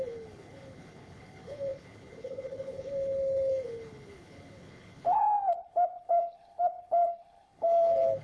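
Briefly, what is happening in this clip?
Bangkok-type zebra dove (perkutut) cooing.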